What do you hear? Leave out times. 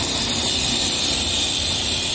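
Homemade wood lathe running while a hand-held parting tool cuts grooves into a spinning wooden blank: a steady scraping hiss of the cut over the low hum of the lathe's motor.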